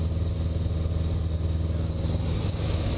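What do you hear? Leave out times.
Piper Cherokee's four-cylinder engine and propeller droning steadily in cruise, heard inside the cabin, with a thin steady high tone above it.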